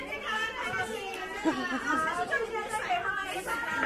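Indistinct chatter of many overlapping voices, children's voices among them.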